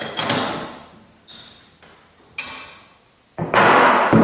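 Knocks and clunks of a metal davit mount being shifted and set on a plywood platform: a few separate knocks, each ringing off briefly, then a louder double clunk near the end.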